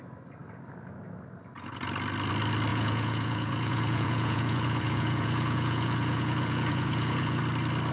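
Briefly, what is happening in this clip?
Single-engine light aircraft's piston engine running.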